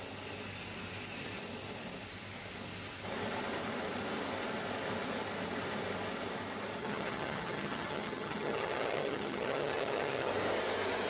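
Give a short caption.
Brass MAPP-gas hand torch on a hose: gas hisses from the nozzle.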